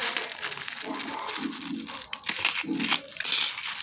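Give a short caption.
Black plastic bag and bubble wrap crinkling and rustling as a package is unwrapped by hand.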